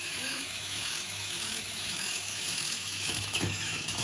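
Toy tumbling robot's small electric motor and plastic gears whirring steadily as its arms work to push it up off its side, with a few sharper plastic clicks near the end.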